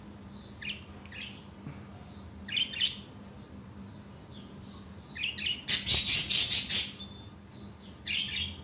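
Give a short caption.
Budgerigars chirping in short, high calls on and off, with a dense burst of harsh squawking.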